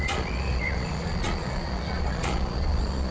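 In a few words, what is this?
ambience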